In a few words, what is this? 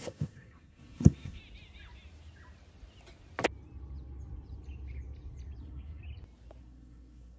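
wood cutting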